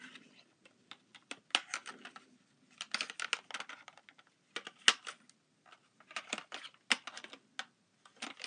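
Plastic cases of an Eton Elite Mini and a Tecsun PL-606 portable radio being handled together: irregular light clicks, taps and short scrapes as the two cases knock and slide against each other and against the fingers.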